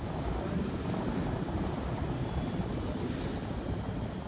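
Catamaran passenger ferry's engines and propellers driving it away from the wharf: a steady deep engine drone with churning propeller wash, easing a little near the end.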